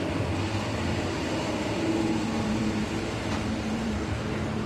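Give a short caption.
Athens Line 1 (ISAP) electric train running in close alongside on the next track.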